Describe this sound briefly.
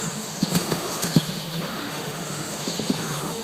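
A horse cantering on an arena's sand footing, its hoofbeats coming as soft repeated thuds.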